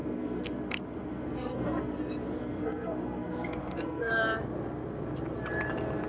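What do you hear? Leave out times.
Steady hum of a research trawler's engines and deck machinery, several held tones under indistinct voices.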